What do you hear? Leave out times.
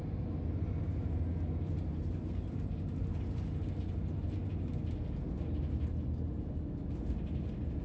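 Scania L94UB bus's rear-mounted engine and drivetrain running as the bus drives, heard from inside the passenger cabin.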